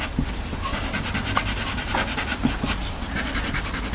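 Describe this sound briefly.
White pastel pencil scratching lightly on pastel paper in short, irregular strokes, drawing highlight lines. A steady low hum runs underneath.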